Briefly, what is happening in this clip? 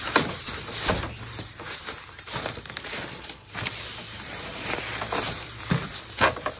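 Dry hay rustling and scraping as small square hay bales are handled and set in place, with a few soft thumps.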